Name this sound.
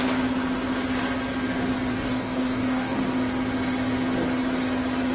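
hum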